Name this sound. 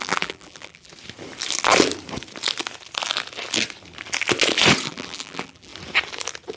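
bubble wrap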